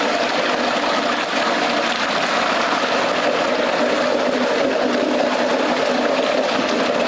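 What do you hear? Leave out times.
Whole turkey frying in hot oil in a Butterball XL electric turkey fryer, just lowered in: a steady, loud bubbling sizzle.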